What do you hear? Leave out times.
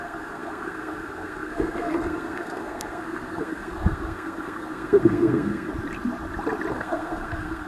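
Shallow seawater sloshing and gurgling, with a few sharp small splashes and clicks and several short surges.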